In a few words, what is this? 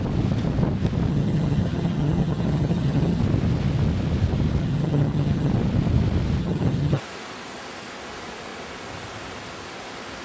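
wind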